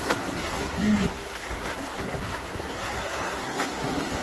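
Water splashing and sloshing as elephants wade through shallow water, with wind buffeting the microphone. A brief low-pitched sound stands out about half a second in, and a sharp click comes near the end.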